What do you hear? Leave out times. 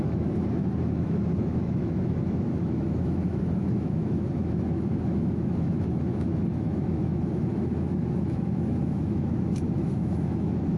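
Steady in-flight cabin noise of a Boeing 737-800 jet airliner: engine drone and airflow rush heard from a window seat.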